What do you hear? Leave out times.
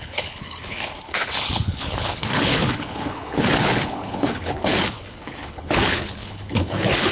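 Freezing-rain ice crust around a car door being broken up: repeated cracking and crunching with brittle chunks clinking together, mixed with stretches of scraping.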